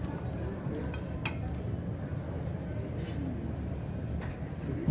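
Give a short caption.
Busy buffet dining-room din: steady background crowd chatter with clinks of dishes, pans and cutlery.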